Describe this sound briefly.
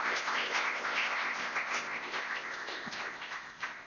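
Audience applauding.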